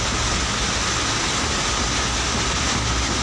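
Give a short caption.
Muddy floodwater from a flash flood rushing through a village: a loud, steady rush with an uneven low rumble underneath.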